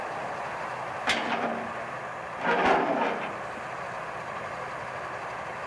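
Case CX350C excavator's diesel engine running steadily as the boom and bucket move, with a sharp clank about a second in and a louder, harsher burst lasting under a second around two and a half seconds in, as the bucket comes down to the ground.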